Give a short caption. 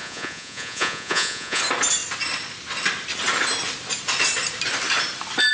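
Irregular metal knocks and clinks of hand tools on steel parts.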